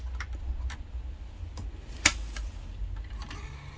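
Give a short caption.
Plastic clicks and taps of a compact disc being handled and pressed onto the spindle in the open tray of a 1995 CEC Chuo Denki 550CD CD player.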